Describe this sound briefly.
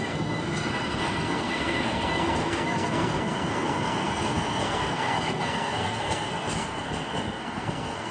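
Light rail car rolling past close by on jointed street track: wheel rumble with clicks over the rail joints, and the wheels squealing in steady high whines as it takes the curve.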